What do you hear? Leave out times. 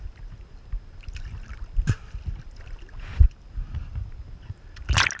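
Sea water sloshing and buffeting against an action camera at the ocean surface.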